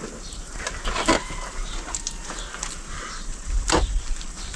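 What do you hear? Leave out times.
Scattered knocks and clatters at irregular intervals.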